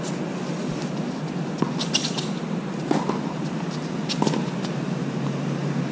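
Tennis rally on a hard court: a few sharp knocks of ball on racket and court, the loudest about three seconds in, with a brief high shoe squeak just before it.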